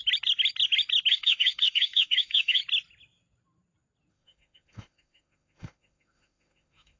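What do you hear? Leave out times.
Sooty-headed bulbul (kutilang) calling.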